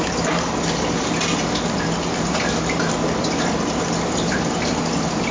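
Aquarium water trickling and dripping, a steady even wash with a few faint drips, over a low steady hum.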